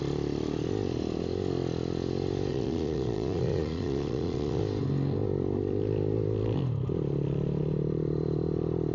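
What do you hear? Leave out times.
Viar 150 SF R pitbike's single-cylinder four-stroke engine heard on board, its revs rising and falling again and again with the throttle over a rough dirt trail, with rattling of the bike over the bumps.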